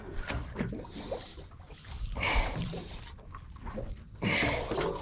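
Spinning reel's gears and drag ticking as a hooked fish that has just dived again pulls against the bent rod, with wind and sea noise beneath. It swells louder twice, near the middle and again about four and a half seconds in.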